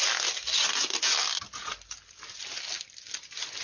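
Adhesive tape being torn off and a rubber glove pulled off the neck of a large glass bottle. The tearing, crinkling noise is loudest in the first second and a half, then quieter rustling follows.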